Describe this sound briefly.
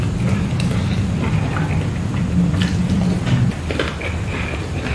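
Close-up eating sounds: a man chewing and working soft banku dough with his fingers, making small wet clicks and smacks.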